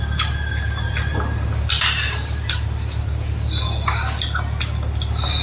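Eating sounds: a metal spoon and chopsticks clicking and clinking against a stainless steel compartment tray, with chewing, the sharpest clink about one and a half seconds in. A steady low hum runs underneath.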